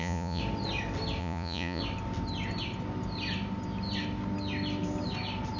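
A bird calling over and over, a short falling chirp about twice a second, over a steady hum and a thin steady tone.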